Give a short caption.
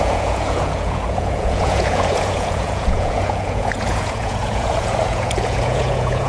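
Small waves lapping under the steady drone of a small boat's motor out on the water.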